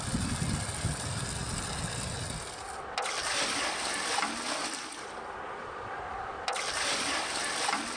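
Water poured from a bucket into a plastic tub: a steady splashing gush as the tub fills with mixing water for the insulation.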